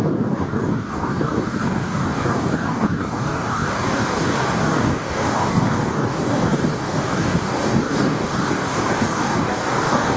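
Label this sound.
police siren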